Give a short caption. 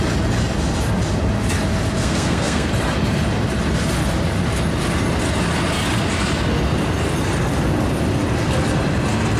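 BNSF double-stack intermodal freight train passing close by.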